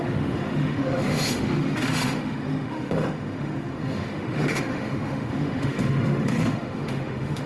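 Metal buffet serving-pan lids and dishes clinking and clanking, about half a dozen sharp clinks, over a steady background hubbub.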